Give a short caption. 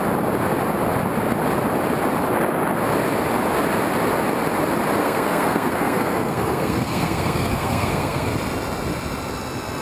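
Airflow rushing over the onboard camera of a Skywalker FPV model plane in flight.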